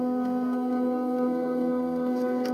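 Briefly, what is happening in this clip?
A steady pitched electrical hum.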